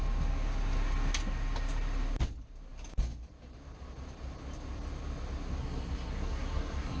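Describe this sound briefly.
Fire engine's diesel engine running in the cab as the truck rolls slowly over gravel, with a few sharp clicks and knocks.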